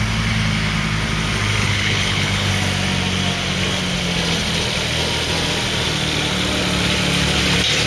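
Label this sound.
tractor engine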